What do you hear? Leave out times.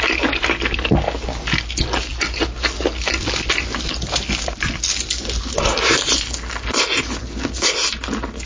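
Close-miked crunching and chewing of barbecue-glazed chicken.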